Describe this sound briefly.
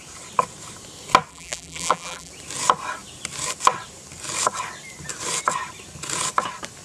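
Chef's knife slicing an onion on a wooden cutting board.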